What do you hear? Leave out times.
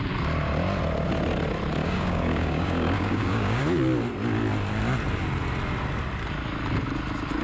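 Motocross dirt bikes racing on the track, their engines revving up and down over and over in a continuous loud run of engine noise.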